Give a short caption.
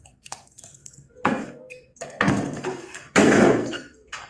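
Knife cutting and scraping through a large grouper on a plastic cutting board.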